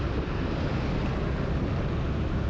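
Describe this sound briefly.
Steady drone of a motor scooter's engine while riding, with road noise.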